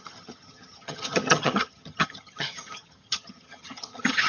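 A fish trap being hauled up out of river water beside a small boat: irregular knocks, scrapes and small splashes of the trap frame and water, with a short falling squeak near the end.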